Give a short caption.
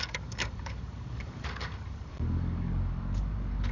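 A few sharp crackling clicks.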